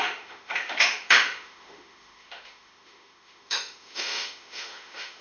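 Small metal parts clicking and clinking as a small oil bath is fitted back onto a friction test stand: a quick run of light knocks, a pause of about two seconds, then another cluster of clinks about three and a half seconds in.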